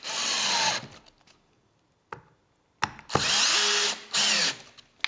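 DeWalt 18V XR cordless drill-driver driving screws into plywood: two runs of the motor with a short pause between, each ending as the whine falls away when the screw seats. A few short knocks follow near the end.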